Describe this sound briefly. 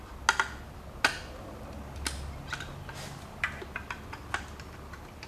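Screwdriver pushing down on the spring latches of an HEI distributor cap to release them, making a scattered series of sharp clicks.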